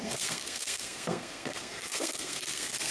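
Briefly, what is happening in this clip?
Handling clatter of a foldable wooden-top laptop table with tubular legs being lifted, swung round and set on a wooden tabletop: a series of knocks.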